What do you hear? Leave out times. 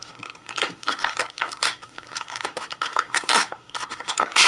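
Cardboard toy-car box and its plastic packing being opened by hand: irregular bursts of tearing and crinkling, with a few sharp clicks.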